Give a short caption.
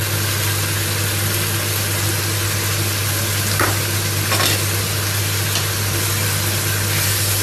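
Peppers, onion and tomato sauce sizzling in a pot while a spatula stirs them, knocking and scraping against the pot now and then.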